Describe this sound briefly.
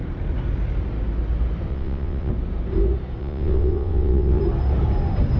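Car driving through town streets: a steady low rumble of engine and road noise.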